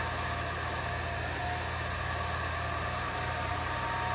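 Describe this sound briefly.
Atomstack A10 Pro laser engraver running.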